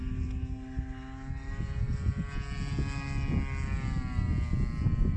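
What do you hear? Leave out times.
The engine and propeller of a Seagull Edge 540 V2 radio-controlled aerobatic model plane drone steadily in flight overhead.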